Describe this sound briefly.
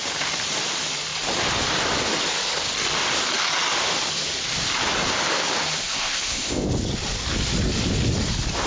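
Skis sliding and scraping over snow: a loud hiss that swells and fades in waves with the turns.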